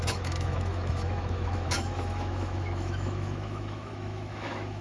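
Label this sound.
diesel engine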